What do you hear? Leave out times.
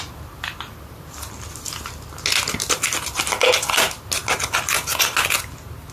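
Slime mixed with eyeshadow being worked by hand, giving irregular clusters of crackling, popping clicks with short quiet gaps between them.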